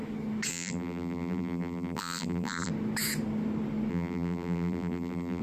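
Young varied lorikeets giving four short, harsh squawks: one about half a second in, then three close together a couple of seconds later.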